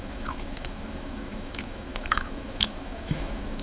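Steady low background hum with a few faint, scattered clicks and small sharp noises.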